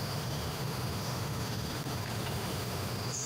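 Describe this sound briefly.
Insects droning steadily in one high tone.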